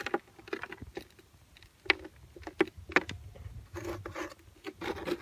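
Red dirt crumbled between fingers and scattered onto the plastic coil of a Minelab GPZ 7000 metal detector: light scratching, rubbing and pattering. A few short detector tones, about one and a half seconds in and again just after three, answer a small gold nugget in the dirt passing over the coil.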